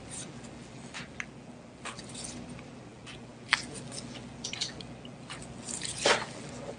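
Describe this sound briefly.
Plastic retaining clips between a Samsung Galaxy S6 Active's midframe and back housing snapping loose as the phone is squeezed and flexed: scattered sharp clicks and creaks at irregular intervals.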